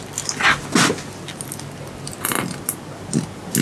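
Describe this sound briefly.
Scattered light taps and clicks as food is handled on a cling-film-covered cutting board.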